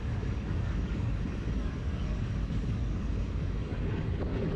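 Passenger train running along the track, heard from aboard a coach: a steady low rumble of wheels on rails.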